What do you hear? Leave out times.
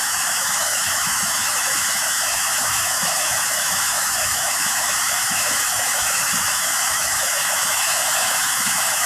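Muddy floodwater of a swollen creek rushing over rock ledges and rapids: a steady, unbroken rush of water. The creek is in flood after heavy overnight thunderstorm rain.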